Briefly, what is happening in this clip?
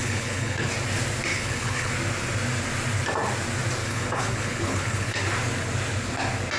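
Wooden spatula scraping and knocking against an aluminium wok at irregular intervals as chicken and green papaya are stirred and sautéed, over a steady low hum.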